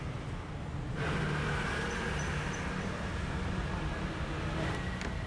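Street traffic noise: a steady road rumble and hiss that grows louder about a second in and stays up.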